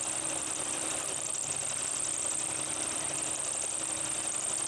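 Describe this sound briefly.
Milling machine with a half-inch roughing end mill, hand-fed, cutting a metal plate: a steady cutting noise with a high whine.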